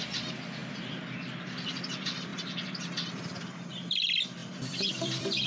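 Budgerigars chirping, many short high chirps, with one louder call about three and a half seconds in.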